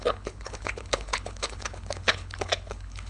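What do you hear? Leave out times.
Hands kneading a bar of soap in thick lather: wet squishing with quick crackling pops of foam, coming in irregular flurries.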